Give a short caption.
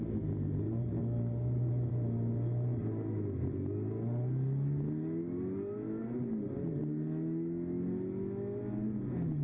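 Classic Mini's four-cylinder A-series racing engine, heard from inside the cabin, accelerating hard with its note climbing and dropping sharply at two quick gear changes.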